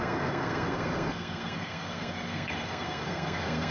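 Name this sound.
mugs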